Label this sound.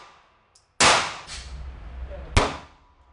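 pistol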